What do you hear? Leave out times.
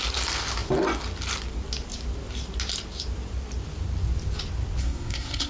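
Close-up handling sounds at a meal: light clicks and crinkles of a small plastic sauce cup and the plastic wrap under a heap of fried rice, and a fork picking at the rice and tandoori chicken.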